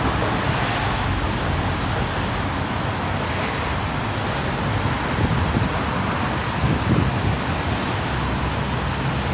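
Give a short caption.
Steady city road traffic noise, a continuous low rumble and hiss.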